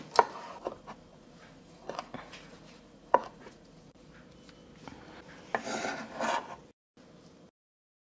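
Chef's knife slicing a hot dog on a bamboo cutting board: scattered sharp knocks of the blade hitting the board. About five and a half seconds in comes a short rasping scrape as the knife sweeps the cut strips off the board into a glass bowl.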